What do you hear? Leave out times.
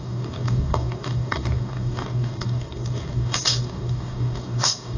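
Irregular faint clicks and taps of hands working at the battery compartment cover of a plastic iDog Pup toy dog to get it open.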